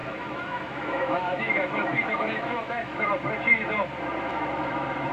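Fight crowd shouting and calling out at a boxing match, swelling from about a second in and peaking near the middle, over a steady hum from an old television soundtrack.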